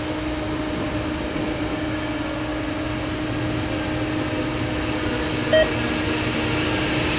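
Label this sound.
hum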